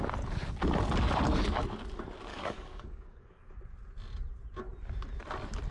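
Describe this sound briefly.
Mountain bike rolling downhill over a rocky, gravelly dirt trail: knobby tyres crunching over stones and the bike clattering and rattling over the bumps.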